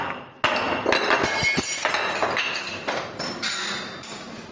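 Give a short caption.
Glass bottles filled with gel beads hitting marble stairs and smashing.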